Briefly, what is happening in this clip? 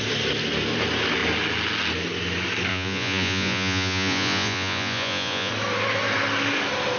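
Turbo-diesel race truck engines revving up and down as the trucks take a corner one after another and pass by, with the pitch repeatedly rising and falling.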